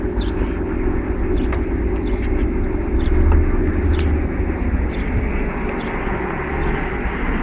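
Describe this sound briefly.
Steady low rumble of road traffic idling and moving near a closed level crossing, with scattered sharp ticks.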